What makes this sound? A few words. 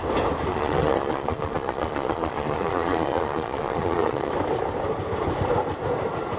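passenger train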